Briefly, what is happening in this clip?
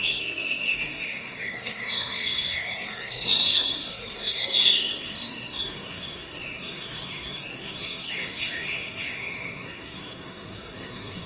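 Songbirds singing in quick, chirping and whistled phrases that come in bursts.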